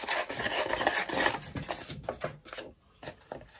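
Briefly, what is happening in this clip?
Scissors cutting a sheet of paper, with the paper rustling and rasping in the hands in short irregular snips.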